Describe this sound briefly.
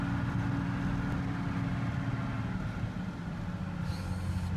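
Unimog U1300L's diesel engine running under load as the truck pushes a snow plow, its pitch rising and falling as engine speed changes.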